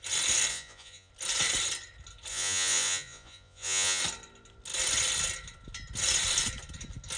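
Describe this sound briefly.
Manual chain hoist (palan) being hauled by hand.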